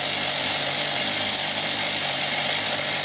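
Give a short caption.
Drillcom RD32 rock drill percussion-drilling a 70 mm hole into hard granite with a button bit: a loud, steady, dense din that stays unchanged throughout.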